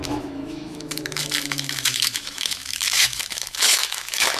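Foil wrapper of a 2021 Panini Classics football card pack crinkling and tearing as it is ripped open by hand, with dense crackling that is loudest near the end.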